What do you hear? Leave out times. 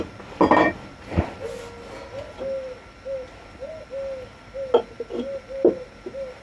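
Steel plate and a small bottle being handled on a wooden workbench: scattered light clinks and knocks of metal on wood and metal.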